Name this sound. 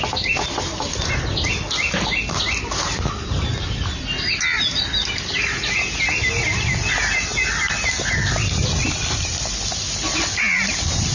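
frying chicken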